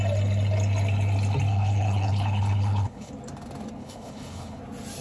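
Water from a push-button drinking-water tap running into an insulated bottle for about three seconds, with a steady low hum while the tap runs. The pitch of the filling rises as the bottle fills, then the flow and hum stop abruptly.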